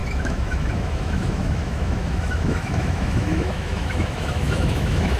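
A vehicle driving along a rough dirt forest road: a steady low rumble of engine and tyres.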